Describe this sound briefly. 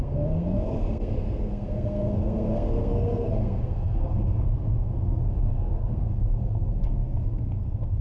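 BMW 335i's turbocharged 3.0-litre straight-six through an AC Schnitzer rear silencer, heard from inside the cabin while driving: a steady deep rumble.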